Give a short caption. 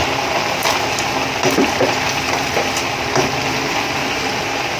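A pan of chopped cabbage and vegetables simmering with a steady hiss.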